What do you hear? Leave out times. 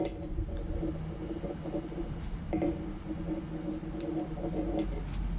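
A few light clicks as split plastic wire wrap is handled.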